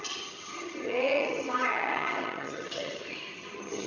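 Short, indistinct voice sounds echoing in a large hall, loudest about a second and two seconds in, with faint light clinks now and then.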